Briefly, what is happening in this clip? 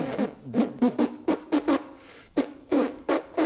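A man's voice making rapid nonsense vocal noises as dada sound poetry: clicks, pops and short squeaky sounds that slide up and down in pitch, in quick succession.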